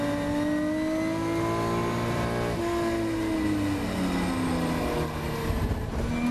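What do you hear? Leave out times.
Ford Capri V6 race car engine heard from inside the cockpit at racing speed.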